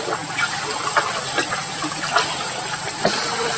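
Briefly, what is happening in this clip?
Light splashing and dripping of pond water stirred by macaques swimming and bathing, a string of small scattered splashes over a faint steady hiss.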